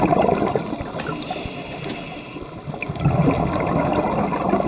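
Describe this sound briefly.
Scuba diver's regulator exhalations recorded underwater.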